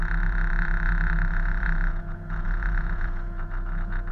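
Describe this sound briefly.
A tug's diesel engines drone steadily, heard from inside the wheelhouse.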